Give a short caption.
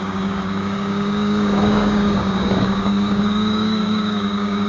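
Electric motors and propellers of a 450-size quadcopter, heard from a camera on its frame, running with a steady buzzing whine whose pitch wavers slightly with throttle.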